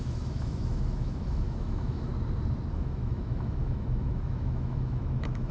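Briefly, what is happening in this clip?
Hamburger patty and onions sizzling in a small backpacking frying pan over a steady low rumble.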